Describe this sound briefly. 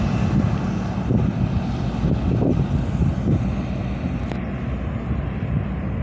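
Heavy three-axle tronton cargo truck passing close by.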